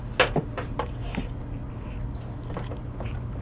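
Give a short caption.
Scattered light clicks and knocks of a screwdriver and loosened parts as screws are taken out of the air box and hose fittings.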